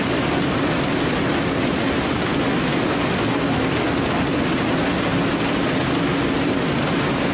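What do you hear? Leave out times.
Viking Masek Velocity vertical form-fill-seal bagger with its Yamato multihead weigher, running continuously while bagging apple slices: a steady, even machine noise with a steady hum.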